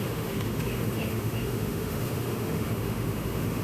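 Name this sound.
honeybees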